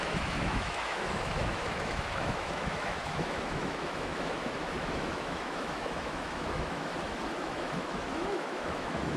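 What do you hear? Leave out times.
Rushing water of a river running fast in high water, a steady dense hiss.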